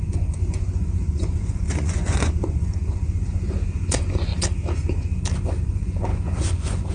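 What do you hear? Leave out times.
Close-up eating sounds: wet chewing and mouth clicks from soft, gelatinous boiled goat feet and tendon and leafy pechay.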